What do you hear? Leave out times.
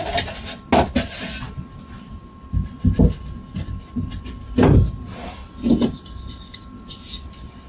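Wooden frame pieces and a panel being handled and set down on a workbench: a string of separate wooden knocks and clunks at uneven intervals, with a faint steady tone underneath.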